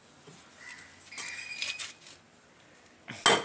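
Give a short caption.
Steel brake drum of a Bajaj three-wheeler's rear wheel being knocked around its rim with a wooden block.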